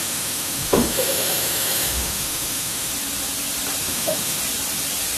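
Steady sizzling hiss from a hot grill pan with grilled chicken on it, with a single soft knock about half a second in.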